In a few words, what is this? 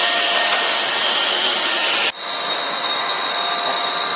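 punching machine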